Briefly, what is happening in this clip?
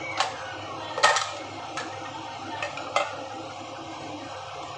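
A handful of short clicks and light knocks as a cube of butter is dropped into a wok.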